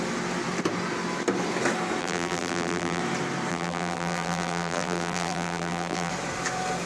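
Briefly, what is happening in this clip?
Steady low mechanical hum with several held pitches, over a background haze, with scattered light clicks.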